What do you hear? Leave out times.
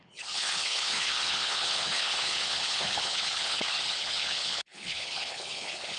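Fish pieces frying in hot oil in a pan, a loud, steady sizzle.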